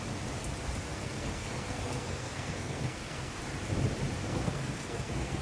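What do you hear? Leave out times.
Heavy rain pouring steadily onto a flooded street.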